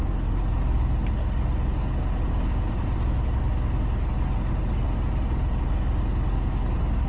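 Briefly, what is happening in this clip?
Fishing boat's engine running steadily: a constant low rumble with a hiss over it and no change through the stretch.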